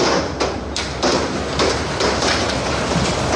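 Hail pelting the house, heard from indoors as a steady hiss with irregular sharper knocks of stones striking.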